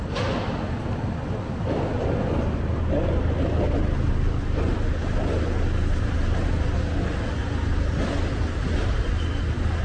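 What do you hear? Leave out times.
City street traffic ambience: a steady low engine hum from vehicles close by, over a constant wash of street noise.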